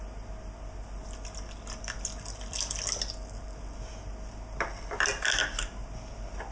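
Water poured from a measuring cup onto granulated sugar in a stainless steel saucepan, splashing and trickling in two short spells, the second louder.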